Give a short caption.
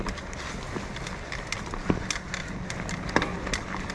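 Mountain bike being ridden on a dirt singletrack trail: tyres rolling on the dirt, with frequent sharp clicks and knocks as the bike rattles over the bumpy trail.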